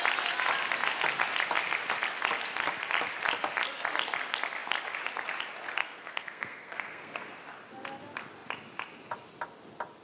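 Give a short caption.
Arena crowd applauding a point.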